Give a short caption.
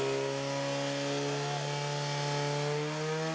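Portable fire pump's engine running flat out, a steady high engine note.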